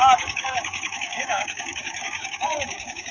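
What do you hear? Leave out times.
Fiat tractor's diesel engine running with a fast, even clatter, stuck in deep mud.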